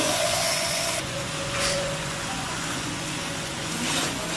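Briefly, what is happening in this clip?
Chicken pieces and spice paste frying in an aluminium wok, sizzling as they are stirred, with a spatula scraping and knocking against the pan a few times.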